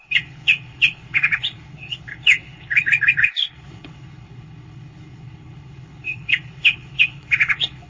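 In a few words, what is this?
bird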